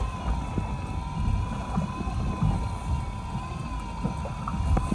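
Wind and choppy sea rumbling around a small fishing boat, with a faint steady whine holding one pitch throughout.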